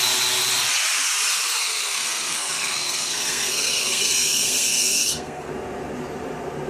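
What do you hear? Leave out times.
Electric angle grinder with an electroplated grinding cup grinding a steel plate, a loud hissing grind.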